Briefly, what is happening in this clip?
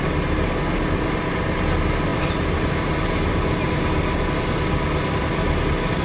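Motorboat under way: a steady engine drone with water rushing along the hull.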